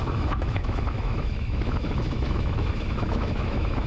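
Mountain bike rolling over dry dirt and loose stones at speed: a steady low rumble of wind on the microphone and tyre noise, with a few sharp clicks and rattles in the first half-second.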